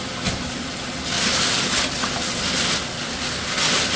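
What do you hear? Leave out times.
Water running and splashing into a stainless steel kitchen sink while plastic bags are pulled off whole fish, with crinkling plastic.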